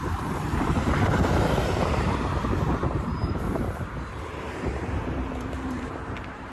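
A Mercedes-Benz city bus's engine running at the stop, with wind noise on the microphone. It is loudest about a second in, then slowly fades.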